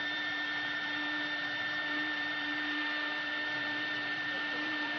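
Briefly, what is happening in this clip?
CNC router spindle running at a steady pitch while its bit carves a wooden cylinder turning on the rotary axis: an even motor whine over a hiss of cutting.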